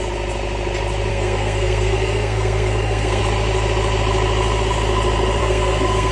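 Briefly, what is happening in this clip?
Heavy diesel engines of a JCB backhoe loader and a tractor running, the engine note rising and falling as the loader works its bucket.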